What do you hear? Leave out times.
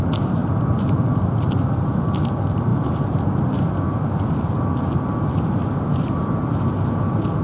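Steady low rumble of harbour ambience, with a faint steady whine and scattered light ticks throughout.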